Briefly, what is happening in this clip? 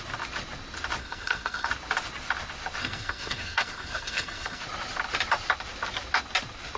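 Screw being driven by hand into a wooden board: scattered sharp clicks.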